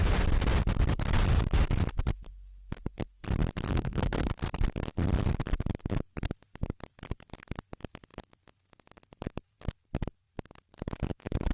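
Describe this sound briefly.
White-noise static from a Hauppauge HVR-955Q analog TV tuner's audio on a weak channel with no sound carrier.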